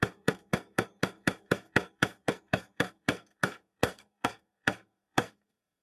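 Hammer lightly tapping a press-fit nut down onto a Headshok suspension damper's top: about four taps a second, each with a short ring. The taps slow and stop about five seconds in. The nut is being driven down until it is seated at the right depth with no play.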